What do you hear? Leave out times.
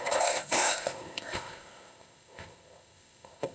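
A utensil stirring baking powder and salt through dry flour in a mixing bowl.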